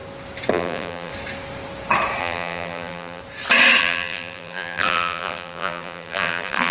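Sharp clicks and knocks from hand work on the bike lift's control cord and plastic control unit at its wall bracket: about five, spaced a second or so apart, the loudest near the middle, with a short scraping rustle before it. A faint steady hum lies underneath.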